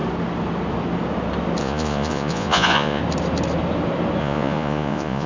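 Wooden baseball bat hitting a pitched ball in a batting cage: one sharp crack about two and a half seconds in, with a second smaller knock right after it, over a steady low hum.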